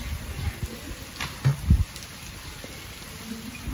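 Light rain falling and dripping on a wet brick lane, with a few low thumps and clicks, the loudest about two seconds in.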